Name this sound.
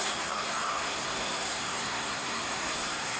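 insects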